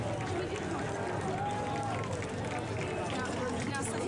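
Outdoor crowd ambience: background voices and chatter over a steady low rumble, with no one speaking up close.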